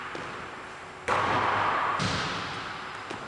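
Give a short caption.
Basketball striking the rim and backboard and bouncing on a hardwood gym floor.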